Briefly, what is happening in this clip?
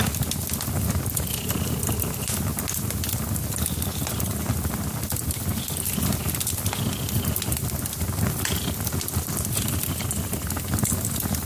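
Wood fire crackling in a fireplace: scattered sharp pops and snaps over a steady low rumble.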